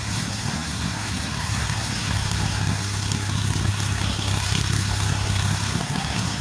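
Diesel tractor engine running steadily as the tractor pulls a laser-guided land leveller over the soil.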